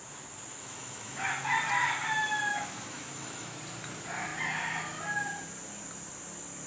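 Rooster crowing three times, each crow about a second long and a few seconds apart; the first, about a second in, is the loudest.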